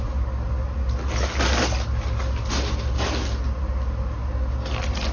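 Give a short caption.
Shrink-wrapped packs of bottled water being lifted out of a metal shopping trolley and set down on the floor: a handful of short plastic rustles and knocks, over a steady low hum.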